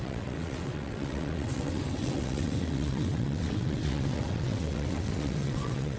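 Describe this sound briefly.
Freight train cars rolling past close by: covered hoppers, coil cars and tank cars.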